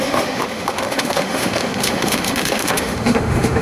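Many small, irregular clicks and light plastic rattles as the headlight's mounting screws are set back in by hand.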